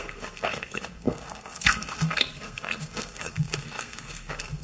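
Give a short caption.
Close-miked crackling and sticky, wet clicks as a slice of cheese-laden pizza topped with potato pieces and ham is pulled off by hand.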